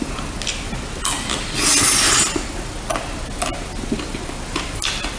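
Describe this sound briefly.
Small wet mouth clicks and smacks of someone chewing a bite of chocolate-coated ice cream bar, scattered through.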